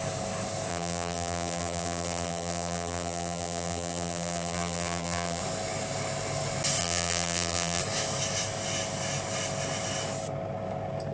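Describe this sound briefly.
Airbrush hissing as it sprays paint, over the steady hum of its air compressor.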